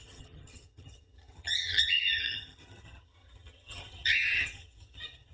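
Caged parrots squawking: three short harsh calls, the longest about one and a half seconds in, another about four seconds in, and one more at the very end. A low rumble comes near the start.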